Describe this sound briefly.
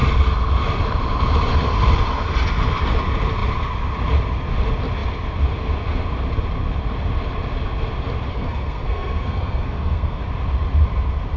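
Motorcycle riding along a highway: wind rushing over the microphone over the steady running of the engine, with louder swells a few times as oncoming vehicles pass.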